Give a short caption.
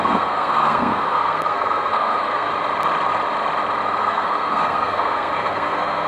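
Mini metal lathe running, its motor and gears giving a steady whine while a tool cuts a metal bar.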